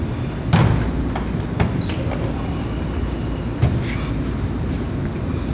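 Pulled noodle dough slapped down onto a stainless steel worktable with a thud about half a second in, followed by two lighter knocks and soft handling as the dough is pressed flat by hand.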